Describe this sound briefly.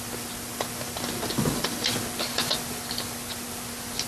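Origami paper being folded in half and creased by hand: faint, crisp crackles and ticks in three short clusters.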